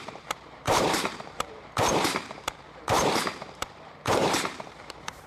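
IWI Tavor bullpup rifle firing five single shots at a steady pace, about one a second. Each shot is followed a moment later by a fainter crack.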